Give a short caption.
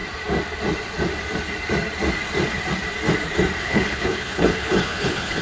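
Steam locomotive working towards the listener, its rhythmic exhaust beats and steam hiss growing steadily louder as it nears.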